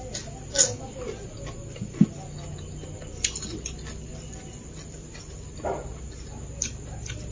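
A person eating by hand: scattered wet mouth clicks and smacks while chewing, with a dull knock on the plate a little after two seconds in.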